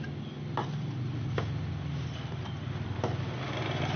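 Three sharp metal clicks as long bolts are drawn out of the magneto cover of a Viar three-wheeler engine, over a steady low hum.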